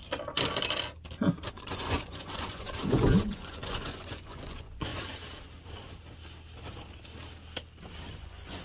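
Plastic bag and bubble wrap crinkling and rustling as they are handled and pulled away by hand, loudest in a burst about half a second in.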